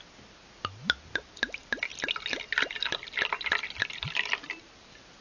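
Sake poured from a glass bottle into a small ceramic cup, glugging and splashing from about half a second in for nearly four seconds.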